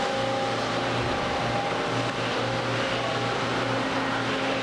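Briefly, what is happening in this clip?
Steady hum and hiss of shop machinery, with several steady tones held over it.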